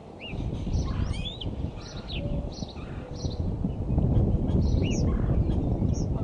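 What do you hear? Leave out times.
Bald eagle eaglets peeping.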